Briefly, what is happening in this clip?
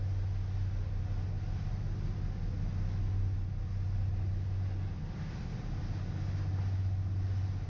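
Motor cruiser running at speed on open sea: a steady low engine drone that dips briefly a few times, over a constant rush of wind and water.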